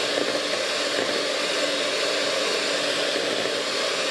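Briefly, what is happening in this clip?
Perfezza electric hand mixer running steadily at speed, its beaters whirring through thin chocolate sponge batter in a stainless steel bowl, beating it smooth and free of lumps.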